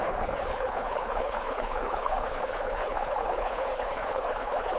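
Steady rushing of flowing water, like a stream, an even hiss with no pauses or separate events.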